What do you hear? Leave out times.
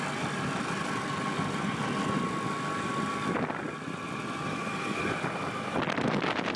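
Restored 1957 Vespa 125's single-cylinder two-stroke engine running as the scooter is ridden, heard from on board.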